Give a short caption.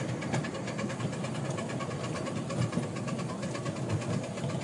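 Miniature steam locomotive working hard as it hauls a loaded passenger train: a rapid, steady exhaust beat and steam hiss, mixed with the wheels running on the rails.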